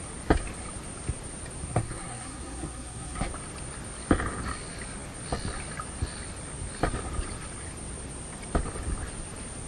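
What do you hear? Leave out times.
Paddling an Itiwit x500 inflatable kayak.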